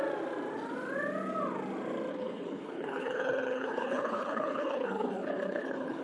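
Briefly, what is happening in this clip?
A group of singers vocalizing together in wavy pitch glides (vocal sirens), several voices sliding up and down at once.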